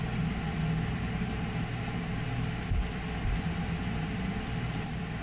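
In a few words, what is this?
voice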